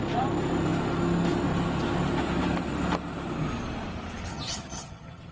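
Large engine idling steadily, then shutting off abruptly about three seconds in; a short hiss follows near the end.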